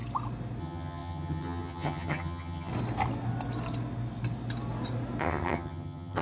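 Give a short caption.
Drink-making clatter at a cafe counter: ice clinking in plastic cups, with knocks of cups and a stainless steel pitcher.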